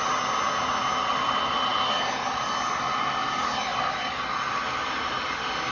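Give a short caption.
Electric heat gun blowing hot air steadily over wet epoxy resin, a continuous rushing blow with a motor whine.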